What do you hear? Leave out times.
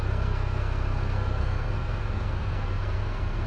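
Towboat's engine running steadily under load while towing a large cabin cruiser.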